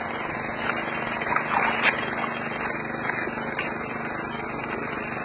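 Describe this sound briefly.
Steady background noise with a constant low hum and a few scattered sharp clicks.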